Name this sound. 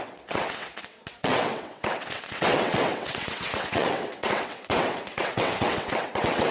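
firework cake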